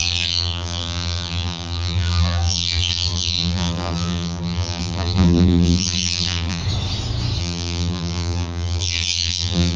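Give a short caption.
Birds chirping.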